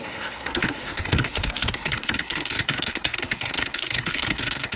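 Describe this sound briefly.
Reproduction 1903 Wright Flyer four-cylinder engine starting up with ragged, uneven firing.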